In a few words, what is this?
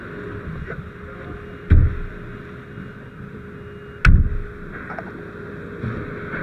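fire truck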